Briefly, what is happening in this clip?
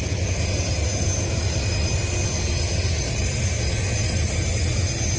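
Jet engines of a Sukhoi Su-25 attack aircraft running as it taxis: a steady loud rumble with a high, even whine over it.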